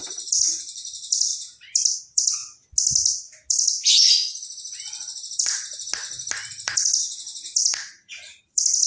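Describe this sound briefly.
A caged blue nuthatch singing actively: bursts of very rapid, high trills, repeated almost without pause, with quick falling chirps between them.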